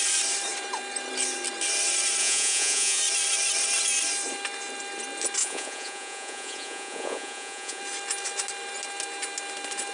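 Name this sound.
angle grinder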